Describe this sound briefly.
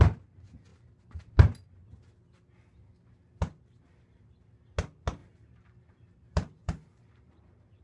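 Kicks and punches landing on a freestanding heavy bag, each a sharp thud.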